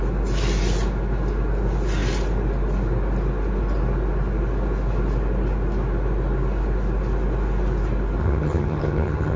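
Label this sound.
ribbon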